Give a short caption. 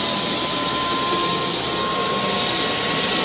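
Helicopter cabin noise: a steady, loud rush of engine and rotor noise heard from inside the cabin.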